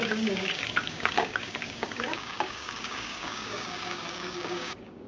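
Food frying in hot oil in a pan: a steady sizzle full of small crackles and pops, with utensil clicks against the pan. The sizzle cuts off suddenly about four and a half seconds in, and a couple of sharp clicks follow.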